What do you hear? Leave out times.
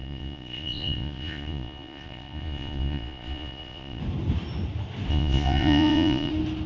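BCACBM car-carrier wagons rolling past with a steady rumble of wheels on rail, broken by several short high-pitched wheel squeals.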